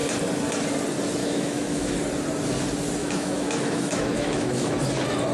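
Chalk tapping and scraping on a blackboard as figures are written, heard as irregular sharp clicks over a steady low hum.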